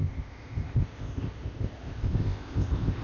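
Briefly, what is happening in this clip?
Road traffic on a city street: a car passes close by.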